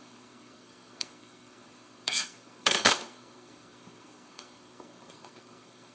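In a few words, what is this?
kitchen utensils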